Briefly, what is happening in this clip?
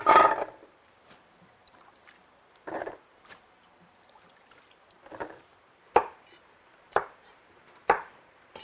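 Kitchen knife chopping on a cutting board.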